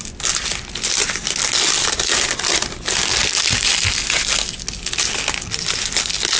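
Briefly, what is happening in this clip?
Foil wrappers of 2018 Panini Unparalleled football card packs crinkling and tearing as they are ripped open by hand, in repeated bursts of crackling.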